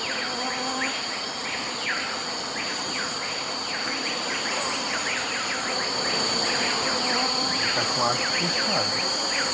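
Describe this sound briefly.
Rainforest insects calling in a steady high chorus, with many short falling chirps throughout.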